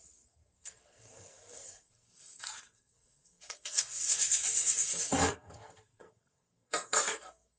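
Rubbing and scraping as a person moves about close to the microphone. The noise is loudest in a stretch about three and a half seconds in, ending in a dull thump, and two short sharp knocks follow near the end.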